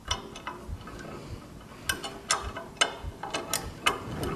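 Small metal parts of a drum brake assembly (return springs and shoe hardware) clicking and clinking as they are handled and fitted to a brake shoe by hand. Irregular sharp clicks, a few at first, then more frequent from about two seconds in.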